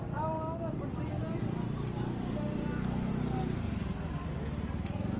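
A vehicle engine running steadily close by, with people's voices over it.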